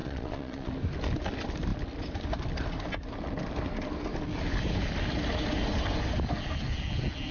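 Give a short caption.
Mountain bike ridden fast over a dirt singletrack trail: a continuous rumble of tyres on the ground with the chain and frame rattling and clicking over bumps.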